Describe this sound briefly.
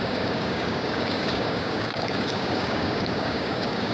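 Fast, shallow mountain river rushing over rocks, a steady loud noise.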